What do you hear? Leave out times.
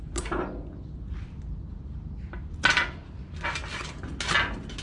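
Scraping, clicking and knocking as barnacles are picked and pried off a small sea turtle's shell, with hard shell pieces knocking on the wooden board. A steady low rumble runs underneath.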